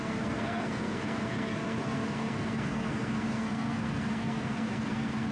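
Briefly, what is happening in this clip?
Steady hum of a running electric motor: an unchanging low drone with one strong low tone.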